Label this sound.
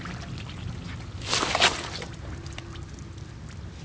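water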